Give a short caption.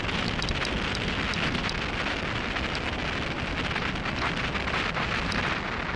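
Mountain bike ride on a gravel dirt track.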